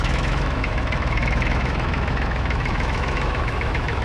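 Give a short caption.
1963 Fordson Dexta's 2.4-litre three-cylinder diesel engine running steadily with a diesel knock while the tractor pulls a two-furrow mounted plough through the field.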